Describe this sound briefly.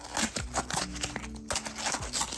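A small cardboard blind box being opened by hand: the seal peeled off and paper and card rustling and crinkling, with scattered sharp clicks.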